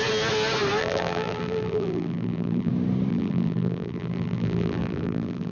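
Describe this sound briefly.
A column of motorcycles riding off together, their engines revving up and down in many overlapping rises.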